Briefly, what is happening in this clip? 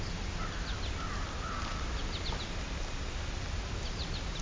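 Wild birds calling in spring woodland.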